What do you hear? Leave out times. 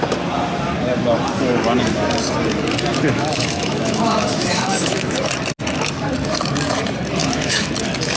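A foil trading-card pack wrapper crinkling and being torn open by hand, in short crackly bursts, over the steady chatter of a crowded hall.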